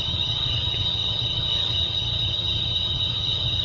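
Crickets trilling in a steady, unbroken high-pitched chorus, with a low steady hum underneath.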